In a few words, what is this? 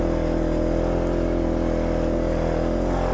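ATV engine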